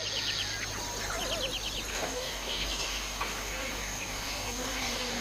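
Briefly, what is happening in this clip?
African bush ambience: several birds calling with short chirps and trills over a steady high-pitched insect drone, with a faint low hum beneath.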